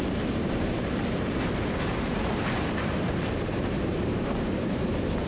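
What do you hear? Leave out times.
Passenger express train running across a steel truss rail bridge, heard from the open door of a moving coach: a loud, steady rumble of wheels on the rails with faint irregular clacks.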